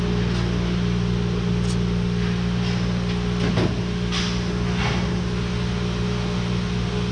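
A steady low mechanical hum, with a few faint light clicks partway through.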